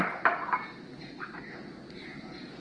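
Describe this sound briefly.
Small ceramic bowls being picked up and set down on a granite countertop.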